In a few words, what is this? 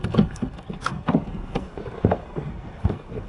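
fish handling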